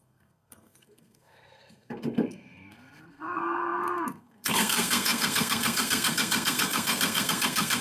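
A cow moos twice, the first call falling in pitch and the second held briefly. Then a red farm tractor's engine cranks over for about four seconds, a loud, fast, even pulsing, and cuts off sharply near the end.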